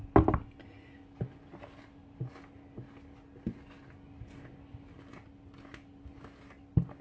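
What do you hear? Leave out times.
Wooden spoon scraping pound-cake batter out of a plastic mixing bowl into a cake tin.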